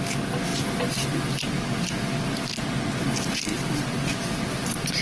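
Wire grooming brush drawn through a dog's freshly trimmed foot fur: a series of faint, short, irregular brushing strokes, spread through a quiet stretch.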